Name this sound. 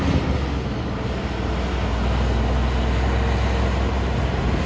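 diesel truck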